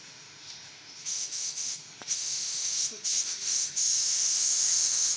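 Compressed air hissing from a paint spray gun: short bursts at first, then held steady for about three seconds. A short low beep comes near the end.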